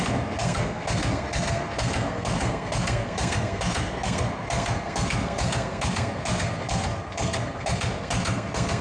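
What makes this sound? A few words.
diesel engine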